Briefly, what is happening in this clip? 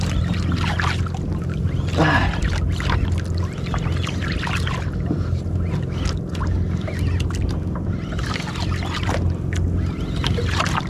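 Water lapping and splashing against the hull of a small outrigger boat on choppy sea, in irregular slaps, over a steady low hum.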